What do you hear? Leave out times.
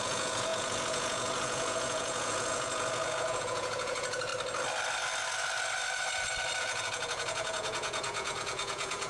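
Milling machine cutter machining the aluminium main bearing bosses of a Porsche 911 engine case, a steady whine of several tones as it tapers them for a boat-tail modification.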